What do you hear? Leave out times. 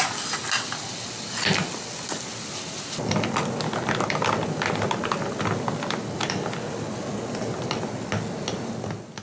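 Kitchen tableware being handled.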